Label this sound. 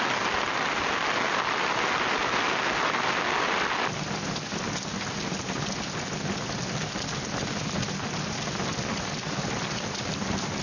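rain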